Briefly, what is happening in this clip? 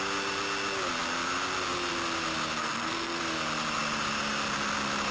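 Triumph Daytona 675's inline three-cylinder engine heard onboard at racing speed over steady wind rush. The revs climb and fall with the corners.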